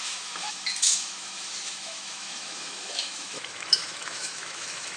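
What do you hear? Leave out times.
Ground-meat tomato sauce sizzling in a stainless steel frying pan while it is stirred with a wooden spoon.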